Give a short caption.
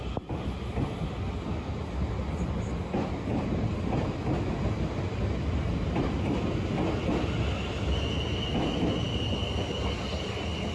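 South Western Railway electric multiple-unit train running out along the platform.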